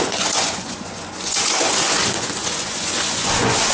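Plastic cling film being peeled off a glass bowl and crumpled by hand, crinkling and crackling in several bursts.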